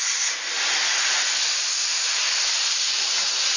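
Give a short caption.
East Broad Top steam locomotive No. 15, a Baldwin 2-8-2, venting steam low down around its running gear with a loud, steady hiss. The hiss breaks off briefly several times and comes back.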